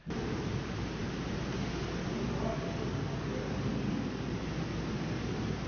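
Steady rushing noise of a fish hatchery's spawning room, the kind of sound made by running water and equipment, with a low hum underneath. It starts abruptly a moment in and stays even throughout.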